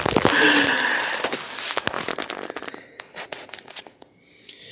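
Cardboard box and plastic packaging being handled and rustled as an airsoft rifle is unpacked, with crinkling and tearing noise for the first second or so, then scattered clicks and taps that die away.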